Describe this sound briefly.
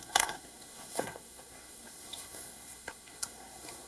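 A raw river oyster slurped off its half shell in several wet sucking bursts.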